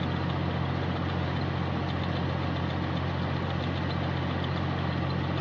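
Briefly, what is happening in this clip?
Tractor engine running steadily while pulling a potato digger through the soil, with a steady rattling from the digger over the engine note.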